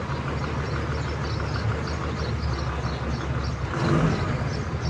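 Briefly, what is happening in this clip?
Vehicle engine running with steady road noise, a low hum that stays even throughout.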